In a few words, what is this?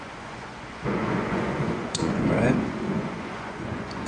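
handling noise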